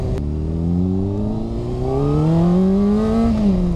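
Honda CBR600RR inline-four engine, restricted to 48 PS, heard from the rider's seat while the bike is ridden. A click comes about half a second in, then the engine pulls with a steadily rising pitch for about three seconds. Near the end it eases back and settles to a steady cruising note.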